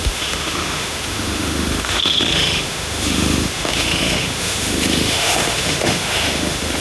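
A cat purring steadily, swelling and easing about once a second, with a few soft knocks near the start.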